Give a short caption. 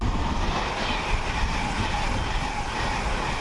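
Class 390 Pendolino electric tilting train passing close by at speed: a loud, steady rush of wheels on rail and air with a deep rumble.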